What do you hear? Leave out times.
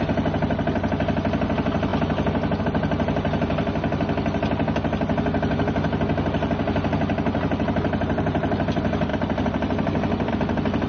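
Lombardini 3LD 510 three-cylinder air-cooled diesel on a Bertolini 417S two-wheel tractor running steadily while driving a rotary tiller.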